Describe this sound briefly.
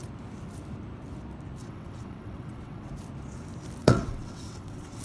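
Bare hands squishing and kneading a raw ground-turkey meatball mixture in a stainless steel bowl, with soft wet squelches and small crackles.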